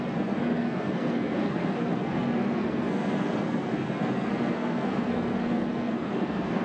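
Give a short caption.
Metrovagonmash Rusich metro train standing at the platform with a steady hum.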